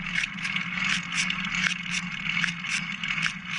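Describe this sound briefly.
Single-speed bicycle ridden along a trail, heard from a camera mounted on its top tube: steady tyre and frame noise, with frequent irregular clicks and rattles.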